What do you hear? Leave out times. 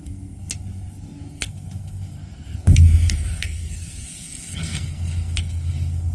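A series of sharp finger snaps at irregular intervals over a faint low hum.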